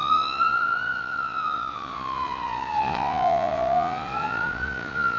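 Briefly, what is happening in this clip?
Police car siren on the wail tone.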